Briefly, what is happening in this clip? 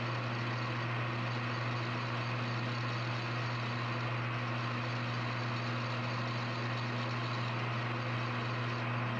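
Metal lathe running steadily with a strong low hum, turning a disc between centers while a plain cutoff tool takes light cuts.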